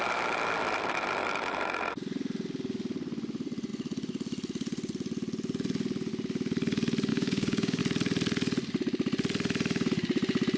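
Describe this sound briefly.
Small 79cc single-cylinder engine of a homemade motorized scooter, running through its custom-made header pipe while the scooter is ridden.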